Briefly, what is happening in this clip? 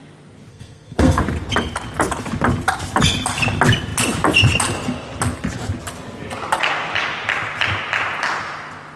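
Table tennis rally.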